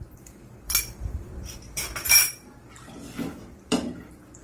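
A metal spoon clinking against a cooking pot as salt is added to the broth, then a ladle stirring the pot. Several sharp clinks, the loudest about two seconds in.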